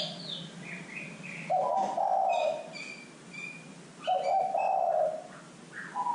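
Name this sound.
dove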